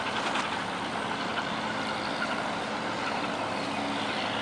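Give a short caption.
An engine running steadily.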